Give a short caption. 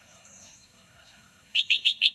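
Female red-whiskered bulbul calling.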